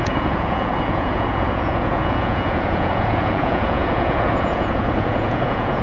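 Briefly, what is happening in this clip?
Boeing CH-47 Chinook HC6 tandem-rotor helicopter taking off and flying low, its two rotors beating heavily over the running twin turbines, with a steady high whine throughout.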